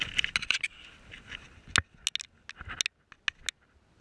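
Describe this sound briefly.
Dry grass rustling and crunching underfoot, with many sharp crackles and clicks, as someone climbs out of a canoe onto a grassy bank.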